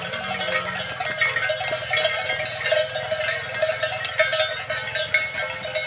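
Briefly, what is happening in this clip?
Herd of cattle walking along a paved road: many hooves clattering on the asphalt.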